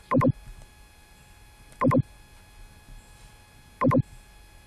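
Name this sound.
mouse click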